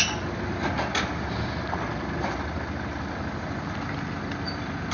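Diesel engine of a Komatsu WB93R backhoe loader running steadily. A sharp metallic clank comes just after the start, with a few lighter knocks about a second in and near the end.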